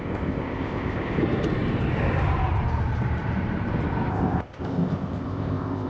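Steady rumble of road traffic running past on the bridge, with a few faint steady tones through it. It cuts out for a moment about four and a half seconds in and then carries on.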